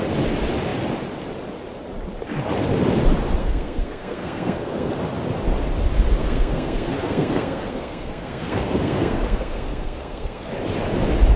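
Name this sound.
wind and waves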